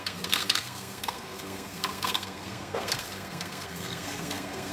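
Gloved hands handling a freshly baked egg waffle on a metal wire cooling rack and steel tray: a few sharp clicks and light clatters with rustling, the loudest right at the start.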